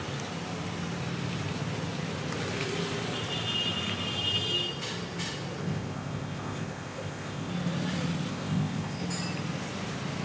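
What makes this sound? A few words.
traffic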